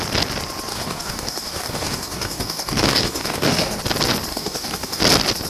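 Bell UH-1 Huey helicopter close by, its turbine and two-bladed main rotor running at flight speed as it lifts off into a hover. From about halfway, rotor downwash buffets the microphone in loud gusts.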